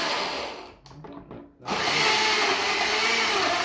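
A 500-watt countertop blender gives a short pulse that winds down, then is switched on again about two seconds in and runs steadily at full power, chopping chunks of unpeeled pineapple into juice.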